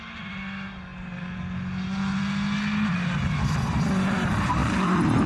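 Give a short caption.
Rally car engines run flat out past the microphone.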